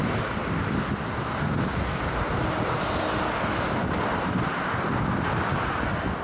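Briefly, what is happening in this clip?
Diesel engine of a heavy earthmoving machine running steadily under load, with a low rumble and wind buffeting the microphone.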